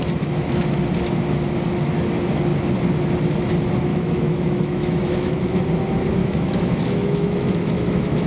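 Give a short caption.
Airbus A320's IAE V2500 turbofan engines running at taxi power, heard inside the cabin: a steady hum with a whine holding one pitch.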